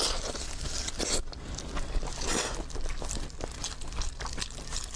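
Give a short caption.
Close-miked eating: biting into and chewing pork knuckle, a dense run of wet mouth clicks and smacks.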